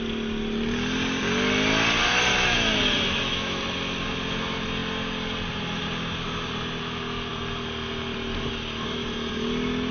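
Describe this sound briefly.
ATV engine under way at a steady pitch.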